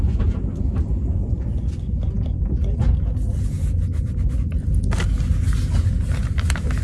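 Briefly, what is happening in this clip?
Passenger train running, a steady low rumble heard from inside the carriage. Light clicks run over it.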